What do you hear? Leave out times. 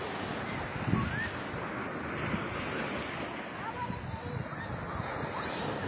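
Sea surf breaking on a beach, a continuous rushing wash that swells and falls, with wind buffeting the microphone.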